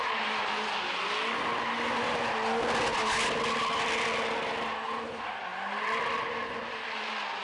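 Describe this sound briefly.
Mazda Miata drifting: its engine held at steady high revs, dipping and climbing back a few times, over the screech of sliding tires.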